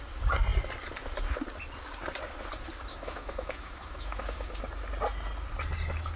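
Chickens and ducks in a yard giving short, scattered calls, with small clicks and scratches, over a steady low rumble.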